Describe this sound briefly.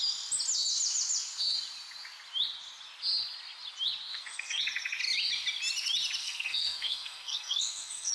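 Songbirds singing and chirping, many short trills and calls overlapping, over a faint hiss.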